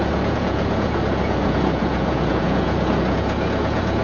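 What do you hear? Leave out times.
Boat engine running steadily as the boat moves along, loud and even.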